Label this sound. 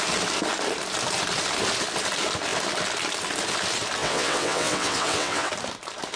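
foil wrapper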